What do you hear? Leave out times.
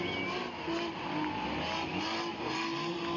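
Drift car engine at high revs while the car spins donuts with its rear tyres screeching and smoking.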